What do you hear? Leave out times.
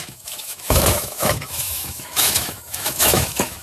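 Belongings being rummaged through and handled: irregular clunks, knocks and rustling.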